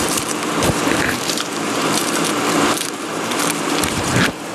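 Dry sunflower seed heads crackling and rustling as they are rubbed by hand to work the seeds loose, with a few sharper snaps.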